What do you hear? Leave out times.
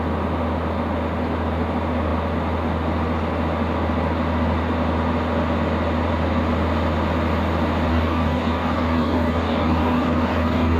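Diesel train engine running steadily with a constant low hum, growing slowly louder as it approaches.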